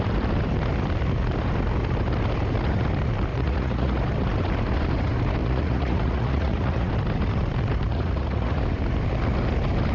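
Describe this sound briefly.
1967 Triumph T100R Daytona's 500cc parallel-twin engine running steadily at cruising speed while riding, with wind noise.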